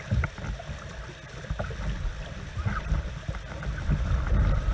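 Water rushing past a canoe in shallow rapids, with wind buffeting the microphone and a few dull knocks, about half a second, two seconds and four and a half seconds in.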